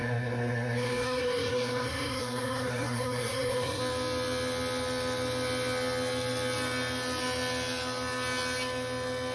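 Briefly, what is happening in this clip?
JET thickness planer running with a steady hum, planing a wooden floorboard down to 7/16 inch.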